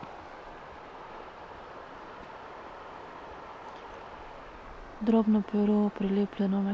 river Drava, Loka - snow poem
winter, spoken words, snow, frozen stones, steps